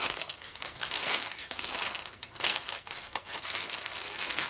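Clear plastic bag crinkling as it is handled and opened by hand: irregular crackly rustles that come and go.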